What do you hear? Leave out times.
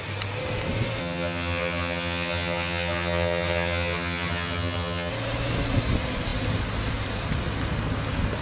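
BMW M3 pickup's V8 engine running as the car drives slowly past and pulls away.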